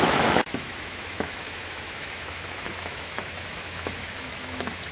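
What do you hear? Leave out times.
Heavy summer monsoon rain pouring steadily onto leafy vines.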